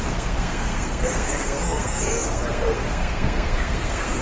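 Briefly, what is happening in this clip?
Outdoor town ambience.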